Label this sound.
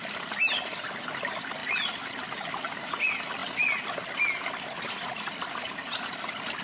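water, canary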